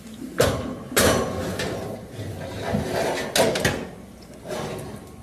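A lidded metal roaster is loaded into a kitchen oven. There are a few clanks and knocks from the oven door, the rack and the pot, the loudest about half a second in and two more in quick succession midway, with lighter metal rattles between.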